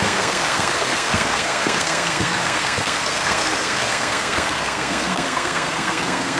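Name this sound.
creek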